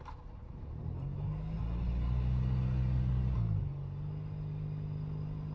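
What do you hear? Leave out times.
2012 Triumph Bonneville SE's 865 cc parallel-twin engine running through a British Customs Predator exhaust under way, heard close at the exhaust.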